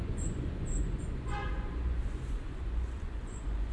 stereofeldaufnahmen im juni 2008 mittags
vogel im gebüsch, parkatmo, fahrradfahrer, passierender zug und strassenverkehr venloerstr.
project: klang raum garten/ sound in public spaces - in & outdoor nearfield recordings
18 June